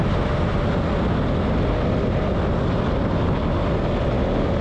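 KTM Duke 200's single-cylinder engine running at a steady cruising speed, mixed with wind rushing over the helmet-cam microphone. The sound is a loud, steady rush with no revving.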